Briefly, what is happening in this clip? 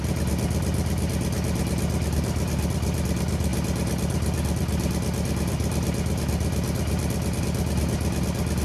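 Motorcycle engine running steadily with a fast, even pulse.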